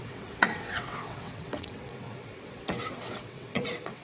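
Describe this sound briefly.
Metal spatula stirring a thick fish-roe mixture in a metal cooking pan, scraping and knocking against the pan in irregular strokes.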